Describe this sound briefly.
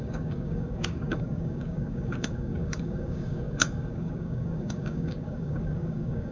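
Gao Studio Magnetic Master 2.0 magnetic haptic-coin fidget being handled, its metal magnetic pieces clicking together at irregular intervals, with a few sharper snaps.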